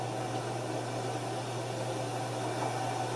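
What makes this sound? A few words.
background hum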